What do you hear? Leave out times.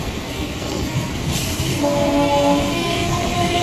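EMU local train pulling along the platform and gathering speed: its electric traction motors whine in several tones that rise slowly in pitch and grow louder, over the rumble of the wheels.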